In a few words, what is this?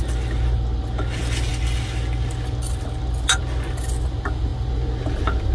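fork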